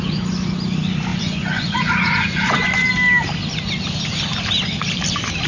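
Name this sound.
rooster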